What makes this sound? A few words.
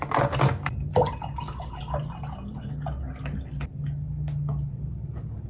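water pouring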